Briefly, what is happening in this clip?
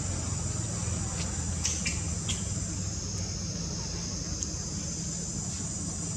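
Steady high-pitched drone of insects (crickets or cicadas).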